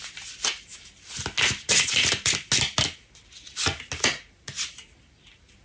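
A deck of oracle cards being shuffled by hand: a run of quick papery flicks and slaps in clusters, loudest near the middle, dying out about four and a half seconds in.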